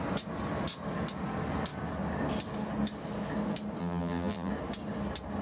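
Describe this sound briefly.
A diesel-hauled intermodal stack train rolls past at speed.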